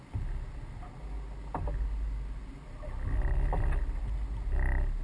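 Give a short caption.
Fibreglass rowboat being rowed: the oars pull through the water in about four strokes, each a swelling rush of water, with a few sharp knocks from the oars in their oarlocks and a low rumble underneath.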